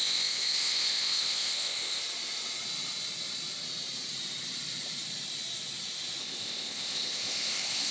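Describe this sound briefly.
Blade mQx micro quadcopter's motors and propellers whining steadily.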